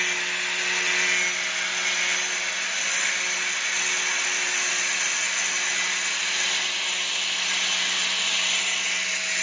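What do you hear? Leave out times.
Electric angle grinder running steadily and grinding metal: a constant motor hum under the hiss of the disc on the workpiece.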